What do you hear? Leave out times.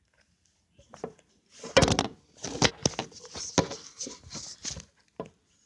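Handling noise close to the microphone.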